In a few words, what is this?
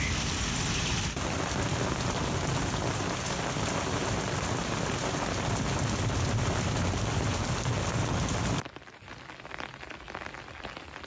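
rain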